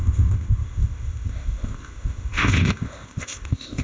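Horses cantering and galloping loose on dry, hard pasture ground, their hoofbeats thudding irregularly. A short loud burst of noise comes about two and a half seconds in.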